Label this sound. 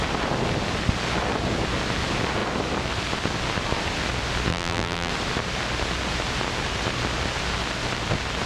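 film noise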